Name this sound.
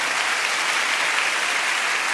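applause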